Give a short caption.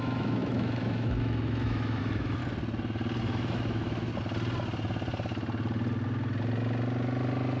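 Suzuki KingQuad ATV engine running steadily while riding over sand.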